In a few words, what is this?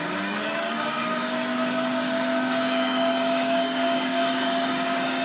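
blender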